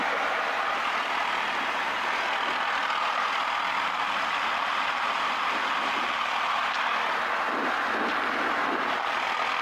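Single-engine light aircraft's piston engine running at idle, heard inside the cabin as a steady, unchanging drone.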